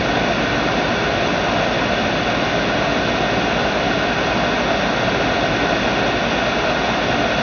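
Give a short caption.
Hot air rework station blowing a steady stream of hot air onto a surface-mount chip to melt its solder for removal.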